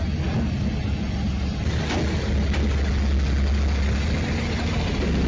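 A heavy engine running steadily: a constant low rumble with no change in speed.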